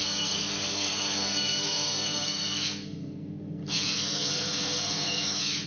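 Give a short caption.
Bosch cordless drill boring into a wooden door at the door knob's screw hole.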